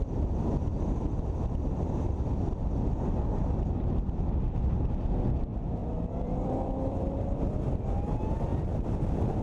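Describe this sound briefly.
Heavy wind buffeting on a hood-mounted camera at track speed.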